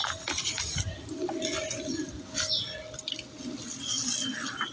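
Gloved hand scratching and loosening soil in a plastic polybag, giving a few short crackles and rustles. A bird calls steadily and low in the background.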